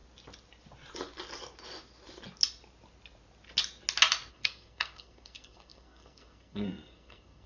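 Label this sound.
chewing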